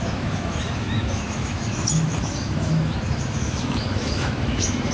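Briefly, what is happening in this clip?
Birds chirping in short, high calls scattered throughout, over a steady outdoor background hiss.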